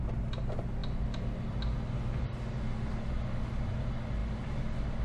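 Ender 3 V2 Neo 3D printer's cooling fans humming steadily just after power-on. A few light ticks come in the first two seconds.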